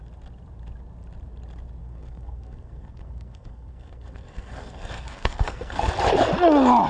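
Water splashing and sloshing as hands grapple with a fish held by the tail in a shallow stream. A low steady water noise at first, becoming louder and busier, with a few sharp knocks, from about four and a half seconds in until just before the end.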